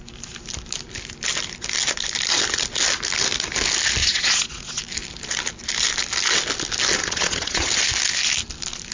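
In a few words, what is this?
card pack wrapper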